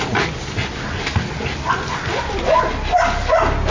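Rottweiler giving short excited whines and yips as it jumps at a spring pole toy, the loudest a quick pair of high calls near the end. A couple of short knocks come earlier.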